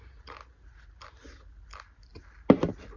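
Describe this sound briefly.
Mouth chewing and crunching a spoonful of dry cornstarch: a run of short, crisp clicks and crunches.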